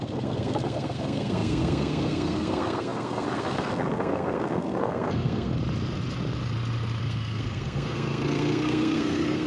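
Honda motorcycle's small engine running as it is ridden along a dirt road, with a rushing noise over it. Its pitch rises twice as it picks up speed.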